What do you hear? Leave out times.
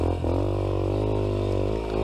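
Dirt bike engine revving up and down again and again as it works along a rutted dirt trail.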